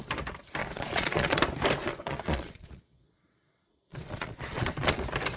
Sound effects > Objects / House appliances
OBJBag-Samsung Galaxy Smartphone, CU Paper, Fold, Unfold Nicholas Judy TDC
A paper bag folding and unfolding.
paper, bag, Phone-recording, unfold, fold, foley